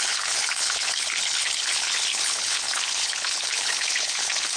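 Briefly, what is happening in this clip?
Piranha frying in hot oil in a pan: a steady sizzle with many small pops and crackles.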